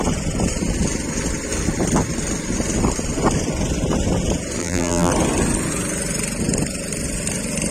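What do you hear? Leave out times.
A small fishing boat's engine running steadily under way, with water rushing and splashing along the hull in repeated surges.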